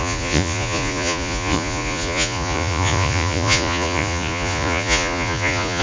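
Beef broth boiling in an enamelled cast-iron pot, bubbling, with scattered small plops and clicks as pieces of smoked turkey are put in by hand. A low steady hum runs underneath, stronger in the second half.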